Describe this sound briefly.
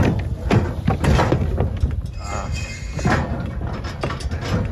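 Sheep being handled through a metal pen or race for pregnancy scanning: irregular knocks, rattles and hoof clatter on metal gates.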